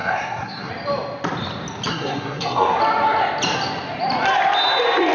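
Volleyball rally in a gymnasium: a few sharp smacks of the ball being played, over players' and spectators' shouts that rise into cheering near the end as the point is won.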